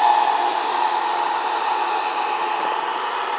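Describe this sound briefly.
iRobot Roomba robot vacuum running: a steady high whine from its motor and brushes that swells and fades as it moves about. There are a few sharp knocks early on.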